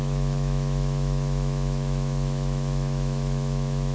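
Steady electrical mains hum with a buzz: a constant low drone with a stack of even overtones, unchanging throughout, carried on the open commentary audio line.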